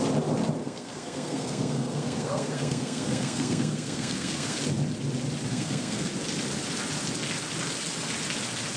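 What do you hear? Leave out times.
Heavy rain pouring steadily onto a screened pool enclosure and paved patio, a dense continuous hiss.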